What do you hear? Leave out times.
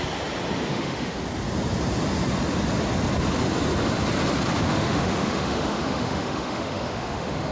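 Rough sea surf: waves breaking and washing in foam over a stony shore and against a concrete harbour wall, a continuous rushing noise that swells with each set.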